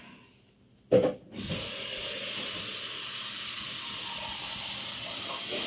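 Water being poured from a container into the plastic reservoir tank of a hydroponic grower, a steady splashing stream that starts about one and a half seconds in.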